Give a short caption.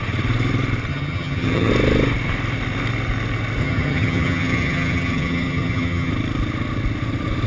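Quad bike engine running under way on a dirt track, its revs rising in several swells as the throttle is opened.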